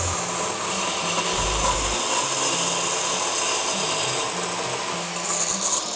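Endico SLOK30 5-inch circular saw starting up and cutting through two stacked pieces of plywood, about 1.5 inches deep. The blade's loud, steady, high-pitched cutting noise begins abruptly just after the start and holds through the cut.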